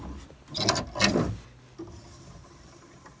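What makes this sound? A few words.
clicks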